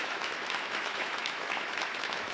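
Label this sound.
applause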